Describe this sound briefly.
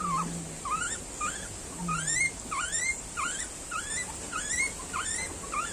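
Guinea pig squealing.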